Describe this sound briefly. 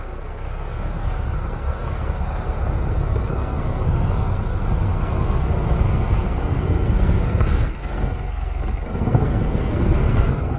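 Mitsubishi Pajero 4's 3.2-litre 4M41 turbodiesel working under load as the SUV ploughs forward through deep snow, growing louder as it comes closer.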